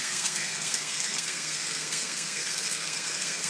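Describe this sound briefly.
Bathtub faucet running steadily, water pouring from the spout and splashing into the tub.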